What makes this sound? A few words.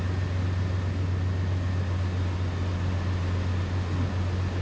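truck engine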